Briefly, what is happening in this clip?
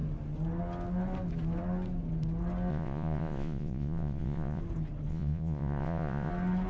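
Acura RSX's four-cylinder engine being driven hard on a dirt rallycross course, its pitch rising and falling repeatedly as the driver accelerates and lifts.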